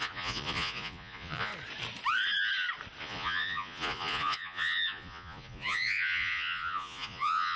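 People screaming and yelling: a string of short, high-pitched cries that rise and fall in pitch, coming about every second and overlapping near the end, over scattered knocks and scuffling.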